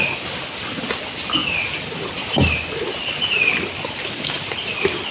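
Cows pulling and chewing cut green fodder in a wooden trough, the leaves rustling and crunching. A bird repeats a short falling chirp again and again over a faint steady high whine, and a single sharp knock sounds about two seconds in.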